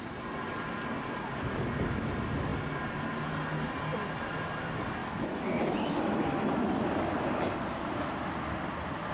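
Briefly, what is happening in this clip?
Electric rail vehicle running past close by along a platform, wheels clattering on the rails.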